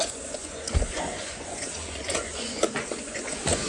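Two people chewing beef jerky: faint, scattered mouth clicks and chewing sounds, with a soft thump about a second in.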